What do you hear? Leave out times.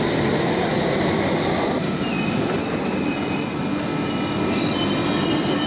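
London Underground trains running through the station: a loud, steady rumble of wheels on rail.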